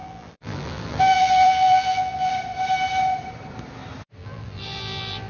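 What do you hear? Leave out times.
Indonesian train horns sounding one after another from different trains, cut together: short toots and several longer held blasts, some of them chords of several notes. Between the blasts there is the noise of trains running on the rails.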